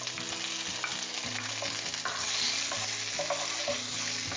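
Sliced onions sizzling in hot olive oil in a nonstick frying pan, with scattered clicks and scrapes of a spoon stirring them.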